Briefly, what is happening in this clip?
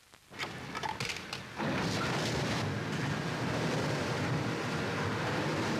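Automatic car wash starting up.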